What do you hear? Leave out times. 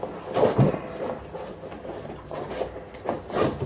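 Handling and rustling of a heavy cloth tool roll as its strap is pulled loose from the buckle: irregular rubbing and scuffing sounds, with a few louder scrapes.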